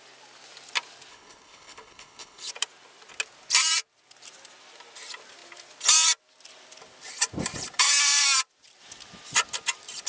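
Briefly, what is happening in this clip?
Cordless drill driving screws into the wooden boards in about five short bursts of motor whine, with small clicks and knocks of handling the boards between them.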